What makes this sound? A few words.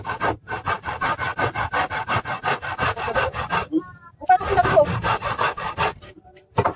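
hand saw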